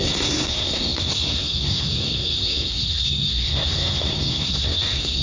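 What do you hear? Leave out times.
Insects droning steadily at two high pitches.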